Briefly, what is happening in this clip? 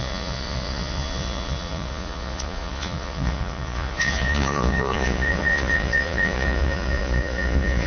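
Baltimore Metro subway train running at low speed through a station and stopping.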